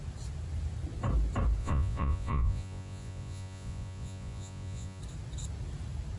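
Four or five soft rubbing knocks in quick succession, about three a second, from a ceramic chopstick rest being handled on its wooden base; otherwise near silence.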